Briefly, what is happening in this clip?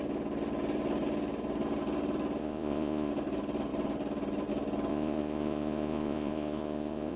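Metal lathe spinning a 90-degree angled milling cutter as it cuts a V-shaped slot in a vise jaw: a steady machining noise with some chatter, because the work is not held rigidly.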